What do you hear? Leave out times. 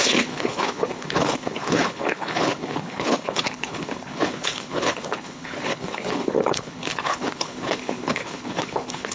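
Close-miked chewing and mouth sounds of eating chocolate Oreo crumb cake with cream, with crunching of the cookie crumbs.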